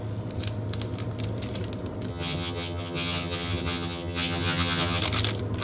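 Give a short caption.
A paper packet of sesame seeds and seaweed flakes shaken over noodles in a pan, in two spells of crinkling and pattering, over a steady low hum.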